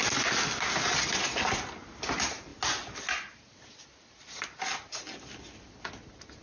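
Plastic bag of frozen ravioli crinkling as it is handled, then a few sharp clicks and taps as frozen ravioli are laid into a foil pan. The sound drops to dead silence for about a second midway, then faint ticks follow.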